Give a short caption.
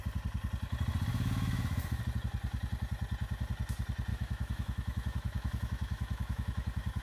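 Royal Enfield Himalayan's 411 cc single-cylinder engine running at low revs.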